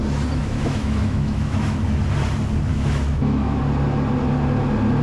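Passenger motorboat's engines droning steadily under way, with a rush of wind and water spray surging repeatedly through an open cabin window. The rushing falls away about three seconds in, leaving the engine drone.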